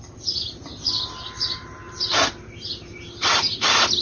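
Small birds chirping faintly, a run of short high chirps in the first couple of seconds. Brief bursts of noise follow, the loudest of them near the end.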